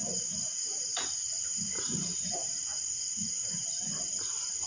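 Steady high-pitched insect chorus, like crickets trilling, with a single soft click about one and a half seconds in.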